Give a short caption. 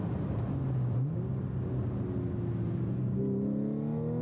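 Supercharged 3.0-litre V6 of an Audi S4 B8.5 tuned to Stage 2+ with an X-pipe and APR intake, running steadily at cruise for most of the time.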